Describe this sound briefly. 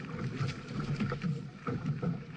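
Small fishing boat at sea.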